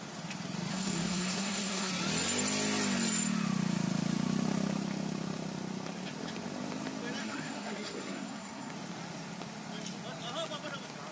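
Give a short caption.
Motorcycle engines revving in low gear while riding through fast-flowing floodwater, the pitch rising and falling in a couple of swells.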